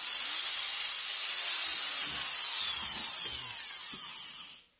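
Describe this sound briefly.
Corded electric hand drill running on freshly replaced carbon brushes, its motor whine rising and falling in pitch as the trigger is eased and squeezed.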